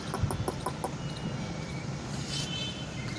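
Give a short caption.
Metal ring and chain clasp on a puppy's collar clinking in a quick run of small clinks early on.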